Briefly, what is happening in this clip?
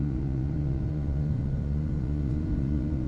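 Jet airliner engines heard inside the cabin during the climb after takeoff: a loud, steady rumble with a steady low hum whose tone slowly swells and fades.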